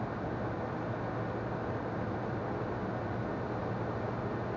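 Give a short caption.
Robin CDI light aircraft's diesel engine and propeller running steadily in flight, a loud, even drone with a low hum, heard inside the cabin.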